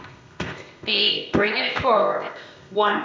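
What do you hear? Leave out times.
A woman's voice speaking in short phrases, with sneaker steps and taps on a hardwood floor between them.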